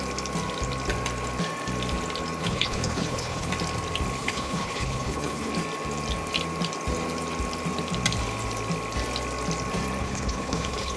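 Cauliflower kofta balls deep-frying in hot oil: a steady sizzle with many scattered small crackles and pops. A thin steady tone runs underneath.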